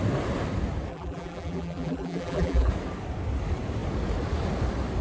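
Small lake waves washing onto the shore, with wind buffeting the microphone in gusts, the strongest gust about four and a half seconds in.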